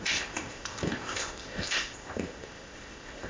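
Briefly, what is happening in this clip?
Eating sounds: several sharp, wet mouth smacks and clicks with soft chewing between them.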